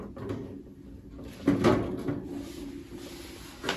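Flimsy wire top of a Ferplast Favola hamster cage knocking and rattling lightly against its plastic base as it is fitted on and straightened, a few short knocks with the loudest about two seconds in.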